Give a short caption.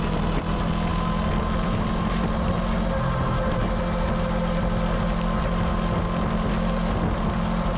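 Motorcycle engine running at a steady highway cruise, with wind and road noise on the onboard microphone.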